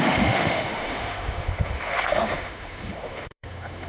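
A person running into a shallow pond, his legs churning the water into loud splashing that fades within about two seconds into gentle sloshing as he settles in the water.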